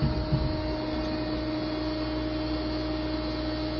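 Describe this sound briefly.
Powered-up 1997 Fadal VMC 15XT vertical machining centre humming steadily, with several fixed tones.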